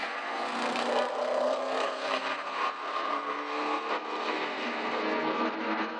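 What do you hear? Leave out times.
Car engine accelerating hard under full throttle.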